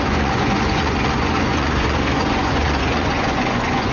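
Eicher truck's diesel engine idling steadily with a low, even hum.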